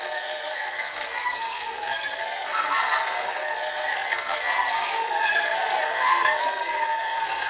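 Evil, demonic laughing from a horror film's end-credits soundtrack: several wavering, cackling voices overlapping at a steady level.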